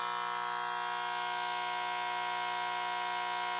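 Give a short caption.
RCA 9-X-562 tube AM radio giving a steady hum and buzz through its speaker while being powered up at reduced voltage. The owner puts the hum down to an electrolytic capacitor that has probably failed.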